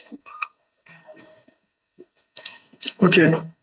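A near-silent pause on a webinar audio line, broken by a few faint, short clicks and brief noises. Near the end a man's voice says "Ok".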